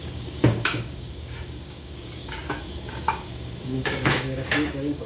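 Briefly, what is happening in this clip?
Sharp metal clinks and knocks as internal parts and tools are handled inside an automatic transmission case during disassembly.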